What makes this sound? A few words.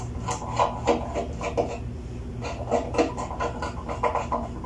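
wire handling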